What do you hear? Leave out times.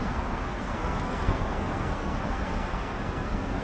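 Steady road and car-traffic noise heard from a moving bicycle, with a low rumble underneath and a few brief knocks.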